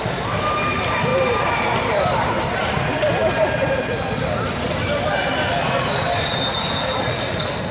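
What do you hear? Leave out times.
A basketball dribbling on a hardwood gym floor, mixed with voices of players and spectators calling out across the hall.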